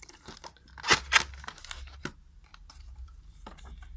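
A black plastic video-rental VHS case being opened by hand: a run of crackling plastic clicks, two loud snaps about a second in as the case comes open, then a few softer clicks of handling.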